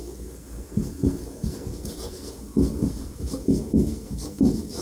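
Marker pen writing on a whiteboard: a series of short, irregular strokes as letters are written, more frequent and stronger from a little before halfway through.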